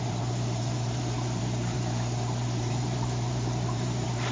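Aquarium pump running with a steady low electric hum over a soft, even hiss of moving water, with a few light clicks near the end.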